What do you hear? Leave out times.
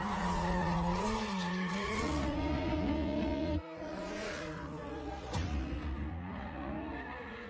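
A performance car engine revving hard up and down, with tyres squealing as it slides.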